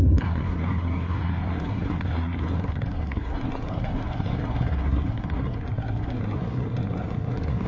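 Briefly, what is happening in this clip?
The Avid MKIV's two-stroke snowmobile engine running steadily with the propeller turning, warmed up to operating temperature.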